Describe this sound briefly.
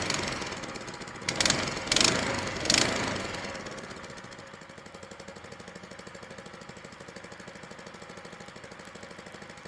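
212 cc single-cylinder Honda-clone (Predator-type) four-stroke engine of a longtail mud motor running.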